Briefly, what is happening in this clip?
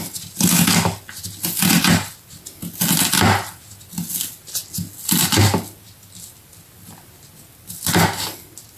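Kitchen knife dicing a red onion on a wooden cutting board.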